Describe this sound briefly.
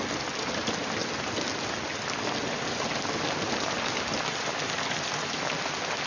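Steady rain falling and pattering, a dense even hiss with many small drop ticks.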